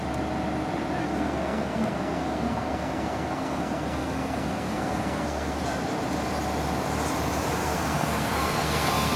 Porto, Francisco de Sá Carneiro Airport (OPO), outside of the departure terminal - morning runway ambience
waiting with other passengers for getting access to the plane. swish of the plane engines, hum of all the different machinery and vehicles operating on the runway. drops of water reverberated of the terminal walls.